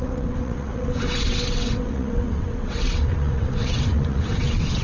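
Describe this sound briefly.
Spinning reel whirring in about five short bursts while a hooked fish is fought on a hard-bent rod, over wind rumble on the microphone and a steady low hum.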